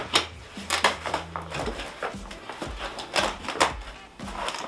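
Cardboard shipping box being torn open by hand: several sharp, irregular rips and scrapes of cardboard, with rustling between them.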